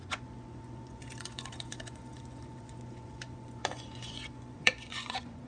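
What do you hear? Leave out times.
Kitchenware handling as a thick blended sauce is scraped from a plastic food-processor bowl into a ceramic bowl: scattered soft clinks and knocks with wet squishing.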